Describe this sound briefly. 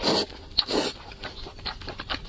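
Close-up mouth sounds of eating wide flat noodles in chili oil.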